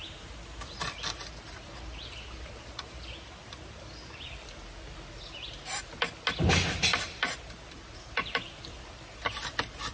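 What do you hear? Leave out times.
Chef's knife chopping an onion on a wooden cutting board.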